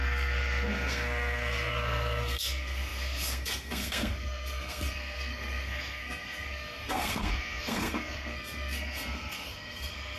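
Electric hair clipper buzzing steadily while trimming around the ear, stopping with a click about two and a half seconds in. Then come a few scattered knocks and clatters, loudest near the end.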